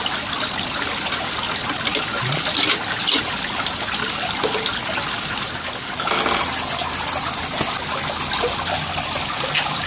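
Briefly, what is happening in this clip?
Steady trickle of water into a rock-edged garden pond. It is broken by a few sharp clicks and knocks as wooden trap boards and a metal-edged tray are handled.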